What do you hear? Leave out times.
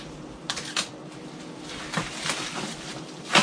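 Plastic stretch wrap being pulled, crinkled and torn off flat-packed MDF panels, with cardboard packaging rustling.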